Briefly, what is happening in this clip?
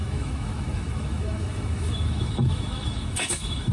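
Handling of a motorcycle seat: a leatherette cover being worked over the hard plastic seat base.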